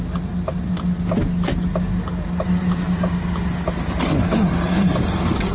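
A car's flasher relay ticking evenly, about three clicks a second, over the steady low hum of the idling engine, heard inside the cabin. Two sharper knocks come about one and a half seconds in.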